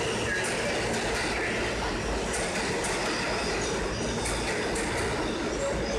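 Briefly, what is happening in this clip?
New York City subway train noise in an underground station: a loud, steady rumble with short squeals and scattered clicks.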